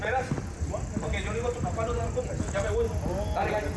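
Indistinct voices talking at a distance, too far off to make out, over a steady low rumble, with a few light clicks.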